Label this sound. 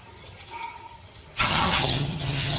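car engine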